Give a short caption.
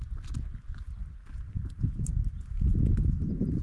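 A hiker's footsteps and trekking-pole tips tapping on a gravel path, a run of short irregular clicks.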